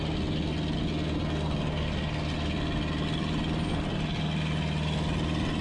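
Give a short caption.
Fishing boat's engine running steadily.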